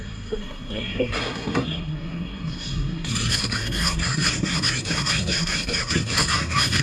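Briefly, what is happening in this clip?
Rapid back-and-forth rasping strokes of a wooden knife-handle block being worked against an abrasive surface. The strokes come in several runs with short pauses between them.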